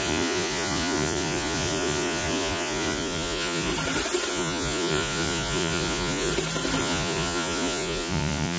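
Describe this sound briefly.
Oscillating edge belt sander running, its abrasive belt hissing steadily against the edge of a wooden cutting board over a constant motor hum. The sound changes abruptly a few times.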